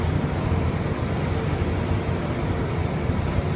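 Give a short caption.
Bombardier Innovia APM 100 people mover running along its guideway, heard from inside the car: a steady low rumble from the rubber tyres on the concrete track, with a faint steady hum above it.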